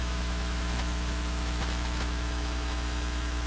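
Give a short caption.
Steady electrical mains hum, a low buzz with a stack of overtones, with a few faint scattered clicks.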